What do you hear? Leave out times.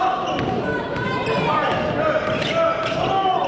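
A basketball dribbled on a hardwood gym floor, with short repeated bounces. Players and spectators shout and talk over it, with no clear words.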